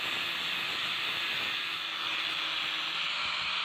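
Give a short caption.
Electric angle grinder with a sandpaper wheel running steadily against the steel soleplate of a clothes iron, sanding off burnt-on, stuck residue: a loud, continuous high hiss of abrasive on metal.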